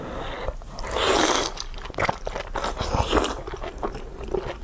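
A person eating food from a bowl of broth: a loud slurp about a second in, then chewing with many small crunchy, wet clicks.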